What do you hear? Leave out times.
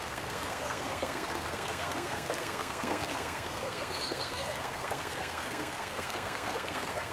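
Shallow river running over rocks: a steady, even rush of flowing water. A few short, high chirps sound now and then above it.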